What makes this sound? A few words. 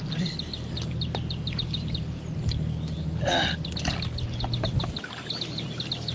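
bird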